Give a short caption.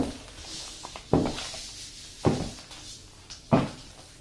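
High-heeled shoes stepping on a wooden floor: a few light taps.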